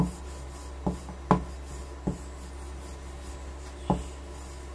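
Wooden rolling pin rolling out a sheet of samosa dough on a board: soft rubbing with five short, uneven knocks, the third the loudest.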